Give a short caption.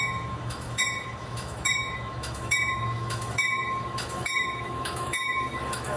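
Bi-level commuter train arriving and rolling past.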